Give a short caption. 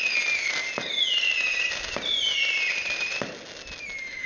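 Winda Fireworks Super Sonic 200-gram, 25-shot cake firing.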